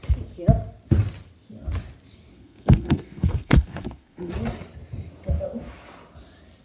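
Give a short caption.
Irregular thumps and knocks from a red rubber balloon being batted about and a handheld phone being jostled.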